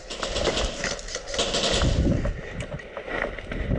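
Airsoft guns firing in quick runs of sharp clicking shots, with a loud crack right at the start and a few low thumps in between.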